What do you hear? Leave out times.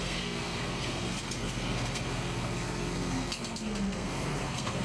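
Fishing boat's engine and longline hauling gear running steadily with a low hum while the line is drawn aboard.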